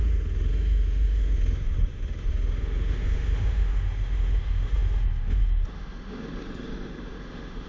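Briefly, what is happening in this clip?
Enduro motorcycle running under way, its engine note rising and falling, under a heavy low rumble.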